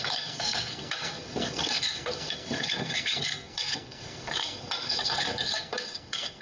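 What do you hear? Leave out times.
Steel spoon stirring and scraping through onions, curry leaves and spice powders frying in a steel pan. The food sizzles steadily under frequent clicks of the spoon against the pan.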